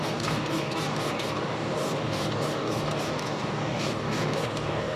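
A cloth wiping over the oil lubrication unit's screen fittings in a series of soft, irregular rubbing strokes, over a steady background hiss and hum.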